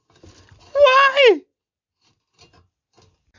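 A man's short wordless exclamation, a drawn-out 'huh'-like sound that rises and then falls in pitch, about a second in, with a few faint clicks before and after it.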